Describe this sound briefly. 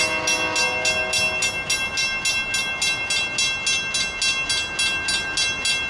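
Freight locomotive horn blowing three long blasts for the grade crossing.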